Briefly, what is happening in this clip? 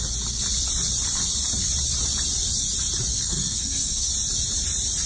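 A steady high-pitched hiss with no change in level, over faint sloshing of water and wet rubbing as a baby monkey is lathered in a sink of soapy water.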